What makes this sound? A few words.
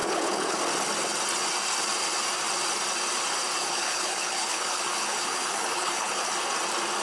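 metal lathe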